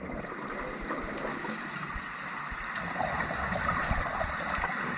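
Muffled underwater ambient noise picked up by a dive camera: a steady low rumble of water with faint crackling and occasional soft clicks.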